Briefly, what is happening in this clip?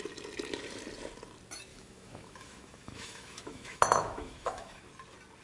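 Wire whisk stirring an egg-lemon mixture into a stainless steel pot of soup, with soft scraping and swishing. There are a few sharp clinks of the whisk against the cookware.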